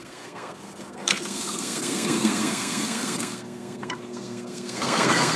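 A latch clicks about a second in, then a sliding glass balcony door rolls open with a long rushing scrape. A second shorter rush comes near the end.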